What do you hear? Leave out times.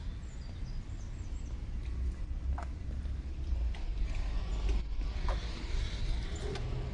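Outdoor town street ambience recorded on the move.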